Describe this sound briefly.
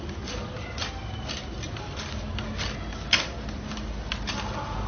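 A long-handled garden tool raking and scraping through grass and soil.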